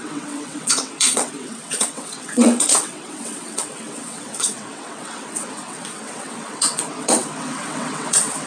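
Scattered soft clicks and taps from a person signing in sign language: hands meeting and mouth noises as she mouths the signs, about ten in all with a few sharper ones, over faint room hiss.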